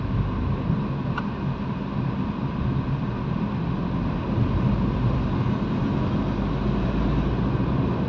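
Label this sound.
car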